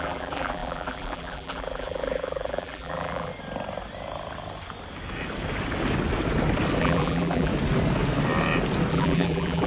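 Wild animal sounds that grow louder about five and a half seconds in into the low grunting of a large herd of wildebeest.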